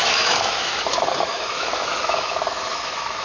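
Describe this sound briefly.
A 1/16-scale RC John Deere 9620RX tracked tractor running and driving, its drive and tracks making a steady mechanical noise.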